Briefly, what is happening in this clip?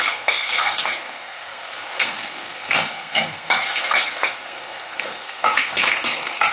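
Steel spatula scraping and clinking against a steel kadai as chopped onion and beaten egg fry and sizzle, in many quick, irregular strokes.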